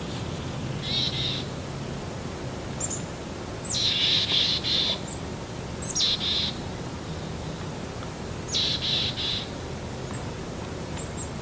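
A small songbird calling in the forest: four short bursts of rapid, high, buzzy notes, some led by a thin, higher falling note, over a faint steady low background hum.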